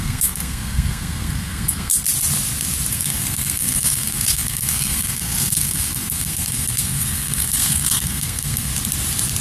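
Small fire of dry grass and twigs crackling, with sharp irregular pops scattered throughout, over a low steady rumble.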